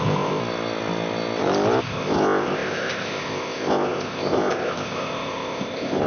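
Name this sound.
chainsaw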